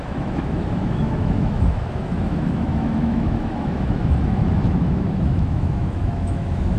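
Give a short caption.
Steady low rumble of outdoor background noise, with faint voices mixed in.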